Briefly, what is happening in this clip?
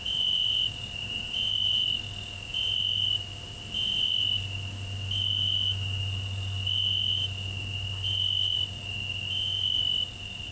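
Crickets chirping.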